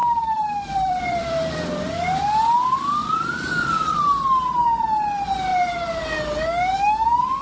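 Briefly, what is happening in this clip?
Ambulance siren on a slow wail: each sweep rises quickly.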